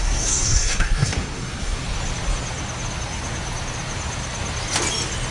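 Wind rumbling on the microphone, easing off about one and a half seconds in, over a steady high trill of night insects. Two brief high squeaks that drop in pitch come about half a second in and again near the end.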